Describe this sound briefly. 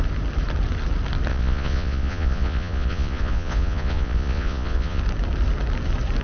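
Steady rain falling, with many small drop ticks scattered through it, over a low rumble.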